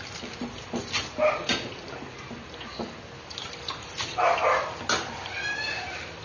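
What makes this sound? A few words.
water tap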